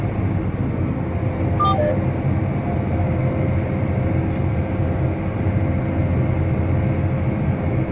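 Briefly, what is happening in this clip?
John Deere tractor's diesel engine running steadily while working a field, heard from inside the closed cab as an even, constant drone.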